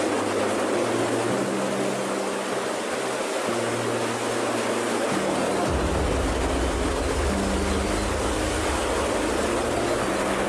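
Small ocean waves breaking and washing up a sandy beach: a steady hiss of surf, with a low rumble joining about six seconds in.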